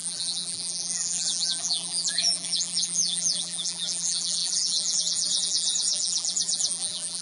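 Birds chirping and whistling, with a fast trill in the middle, over a steady high-pitched buzz like insects.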